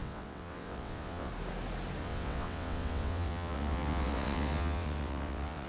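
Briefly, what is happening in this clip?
Wind buffeting the microphone.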